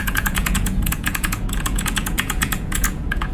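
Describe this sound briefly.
Fast, continuous typing on an FL Esports F12 V2 mechanical keyboard with Kailh white switches and PBT keycaps.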